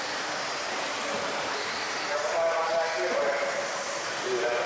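Several electric RC buggies racing on an indoor clay track: a steady high whine and hiss of their motors, gears and tyres. Voices are heard faintly about halfway through and near the end.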